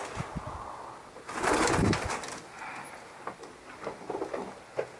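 A domestic pigeon cooing once, softly, about one and a half seconds in, followed by a few faint taps.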